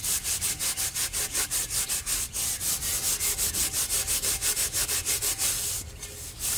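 Fast, even scrubbing strokes, about six a second, of a metal pot being rubbed with wood ash to scour off soot, with a brief pause near the end before the scrubbing starts again.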